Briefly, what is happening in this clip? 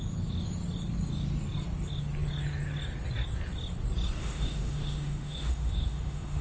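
Insects, likely crickets, chirping in fast, even pulse trains high in pitch.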